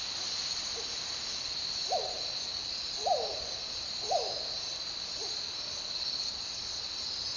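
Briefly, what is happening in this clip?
Night-time outdoor ambience: insects trill steadily throughout.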